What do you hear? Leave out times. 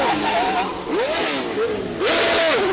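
Historic Formula 1 racing engines at high revs, several cars together.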